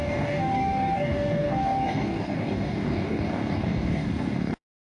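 Level-crossing warning alarm alternating between a lower and a higher note, each held about half a second, stopping about two seconds in, over the steady rumble of a passing train. All sound cuts off abruptly near the end.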